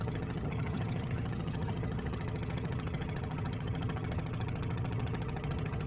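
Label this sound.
boat engine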